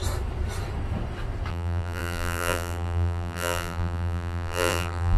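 Shiba Inu sniffing with its nose to the ground: several short puffs of breath, spaced about a second apart, over a steady low rumble.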